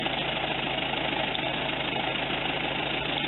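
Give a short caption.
Engine of the Ford circus wagon tribute truck idling steadily.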